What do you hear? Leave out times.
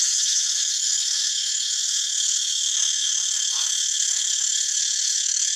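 Steady, high-pitched chorus of insects: a dense, fast-pulsing buzz.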